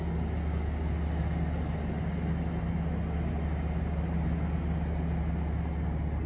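Large diesel lorry engine idling steadily, a constant low drone.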